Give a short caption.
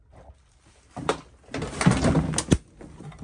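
Hands rummaging through debris and a rusty metal bin.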